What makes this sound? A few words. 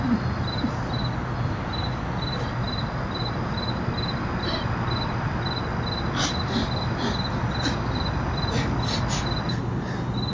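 cricket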